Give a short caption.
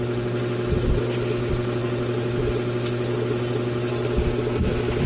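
Steady low hum of a small motor running.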